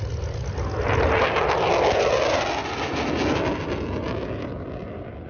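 RAF Eurofighter Typhoon fighter jet flying past, the roar of its twin EJ200 turbofans swelling to a peak between about one and a half and three and a half seconds in, with a falling whoosh in pitch as it goes by, then fading away.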